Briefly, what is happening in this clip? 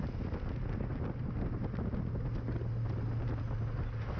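LLY Duramax 6.6 L V8 turbo-diesel heard at the tailpipe while the truck drives, a steady low exhaust drone with wind buffeting the microphone. A faint high whistle rises and falls over it a few times.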